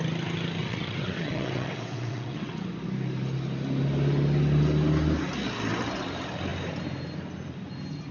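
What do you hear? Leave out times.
Road traffic: cars and motorcycles passing close by one after another, each pass swelling and fading, with engine hum in between.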